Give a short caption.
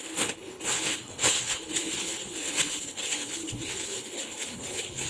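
Plastic spoon scooping and pressing soft cooked semolina swallow in an aluminium pot.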